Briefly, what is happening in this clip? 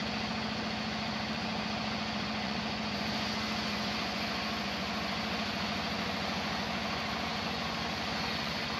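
Large sawmill band saw running with a steady hum while a log is fed into the blade.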